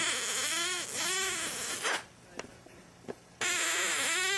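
Border Collie puppy whining: a few breathy, rising-and-falling cries in two spells, with a short quiet pause between them.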